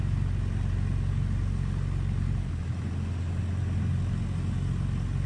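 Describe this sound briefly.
Longtail boat engine running steadily under way, a loud, even low drone with no change in pace.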